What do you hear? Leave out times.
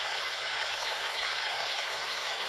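Waterfall: a steady, unbroken rush of falling water, mostly hiss with little deep rumble.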